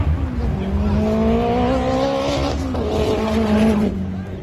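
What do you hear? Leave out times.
A car engine revving hard.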